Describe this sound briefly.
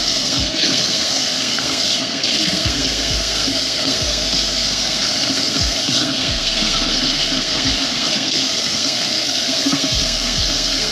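Water running steadily from a kitchen faucet into a sink, splashing over hair and hands as dreadlocks are wetted, with light scattered ticks.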